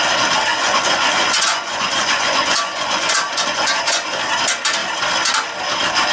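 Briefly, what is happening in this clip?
Spinning bike's flywheel and drivetrain whirring steadily under hard pedalling through a work interval.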